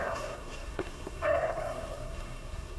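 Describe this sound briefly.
Rabbit hounds baying on a rabbit's scent.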